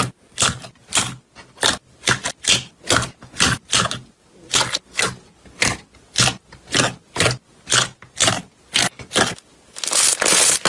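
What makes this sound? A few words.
slime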